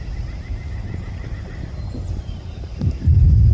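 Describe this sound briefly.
Wind buffeting the microphone outdoors: a steady low rumble.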